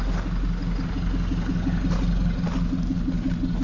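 Toyota Hilux's 2GD four-cylinder turbodiesel idling steadily through its side-exit exhaust, with an even pulsing note.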